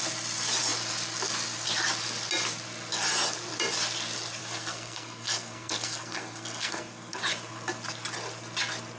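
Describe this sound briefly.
A steel spoon stirring and scraping grated pumpkin as it fries in ghee and sugar in a non-stick kadhai, with irregular light clicks of the spoon against the pan.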